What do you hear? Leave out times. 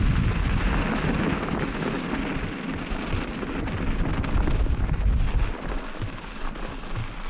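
Wind buffeting the microphone and mountain bike tyres crunching over loose gravel on a dirt track.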